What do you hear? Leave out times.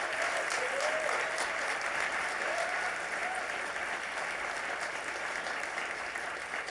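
Audience applauding.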